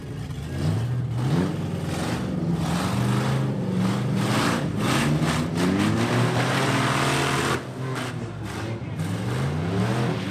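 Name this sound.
truck engine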